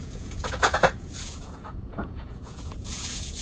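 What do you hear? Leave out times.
Irregular clanks, knocks and scraping of steel shelving parts being handled and set in place: the welded upright frames and beams of a Husky four-shelf storage unit.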